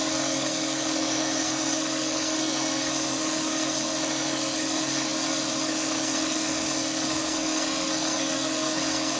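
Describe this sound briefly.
Chinese mini lathe running at a steady speed while a blue nano solid carbide boring bar cuts the bore of a 316 stainless steel workpiece: an even machine hum with a high whine over it.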